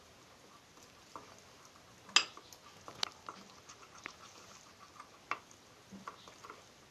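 A metal utensil stirring melted Oreo cream filling around a glass bowl: scattered light clicks and taps against the glass, the sharpest about two seconds in.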